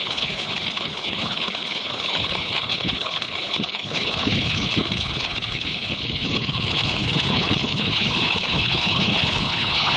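Stick (arc) welding a steel disc doubler onto a steel boat deck with a small rod at fairly low current: a continuous crackling hiss of the arc that grows louder over the last few seconds.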